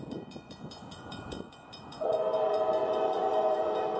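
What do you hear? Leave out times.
Norfolk Southern freight locomotive sounding its air horn for the crossing.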